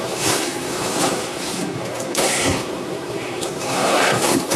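Cardboard shipping box and its packing being handled and opened: irregular rustling and scraping with scattered clicks and knocks, busiest in the second half.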